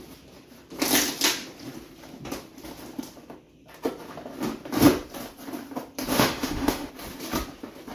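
A tightly packed cardboard parcel being torn open by hand, its tape and cardboard ripping and crunching in irregular bursts.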